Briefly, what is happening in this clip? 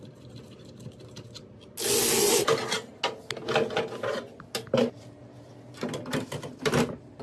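Close-up handling noise from assembling a PC: many small sharp clicks, taps and scrapes of parts and packaging.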